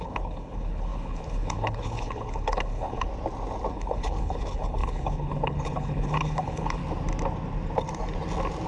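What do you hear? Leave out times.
Riding a bicycle along city streets, heard on a camera carried on the bike: a steady rumble of wind and road noise, with frequent small clicks and rattles. Passing cars' engines hum briefly a few times.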